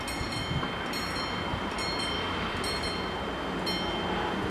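Level crossing bells ringing: several electric bells striking out of step, a stroke or two each second, over a steady low rumble.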